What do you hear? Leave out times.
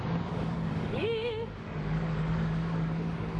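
Bus engine running with a steady low drone and road noise, heard from inside the moving bus.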